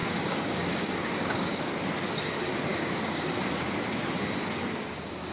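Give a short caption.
Compost-screening machinery running: a rotating drum screen and conveyors keep up a steady din full of small clatters.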